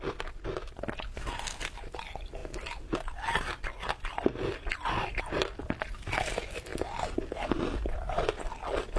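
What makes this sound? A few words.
ice crunching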